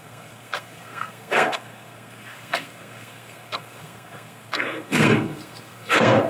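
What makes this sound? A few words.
clock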